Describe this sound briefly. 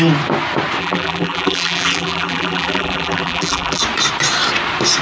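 A clear plastic fork stirring a moist chopped-vegetable patty mixture in a mixing bowl, scraping and clicking against the bowl's sides.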